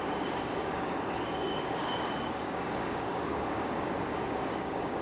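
Victorian Railways R-class 4-6-4 steam locomotive R766 moving slowly with its train, a steady rumble of train and yard noise. Two brief, thin high squeals come in the first half.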